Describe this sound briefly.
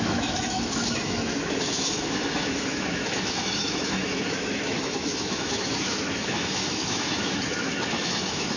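Green Line Express passenger train passing close by at speed.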